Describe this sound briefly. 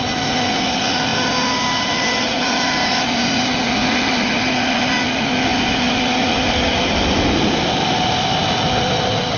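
CNC wood-carving router running steadily: a continuous machine whine with several held tones over an even rushing noise.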